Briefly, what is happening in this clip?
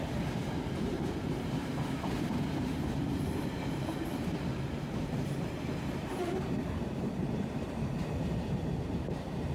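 Intermodal container freight train's wagons rolling past close by, a steady rumble of steel wheels on rail that carries on throughout, the later wagons running empty.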